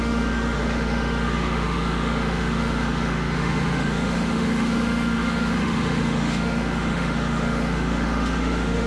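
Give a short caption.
Lawn mower engine running at a steady speed.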